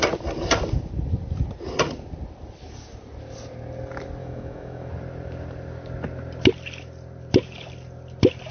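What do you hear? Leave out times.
A clonc (kwok).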